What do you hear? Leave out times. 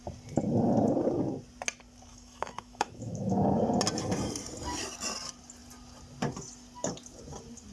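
Perforated steel skimmer clinking and scraping against a steel pan and plate as syrup-soaked jalebis are lifted out and set down: a few sharp clicks and three longer muffled handling noises, over a faint steady hum.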